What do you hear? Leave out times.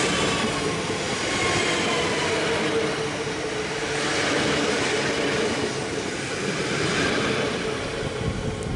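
SNCB AM08 'Desiro' (Siemens Desiro ML) electric multiple unit passing at speed.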